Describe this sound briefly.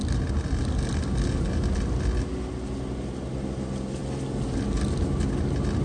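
Car engine and road noise heard from inside the cabin while driving, a steady low rumble with the engine note rising and falling.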